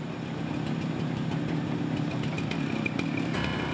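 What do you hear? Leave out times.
Two-stroke gas chainsaw running at low speed.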